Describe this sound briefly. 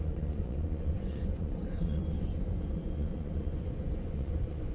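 A car driving on a wet, slushy road, heard from inside the cabin.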